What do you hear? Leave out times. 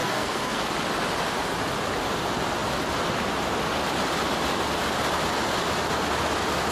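Small waves breaking and washing up a sandy beach, the surf swelling and fading in three slow surges.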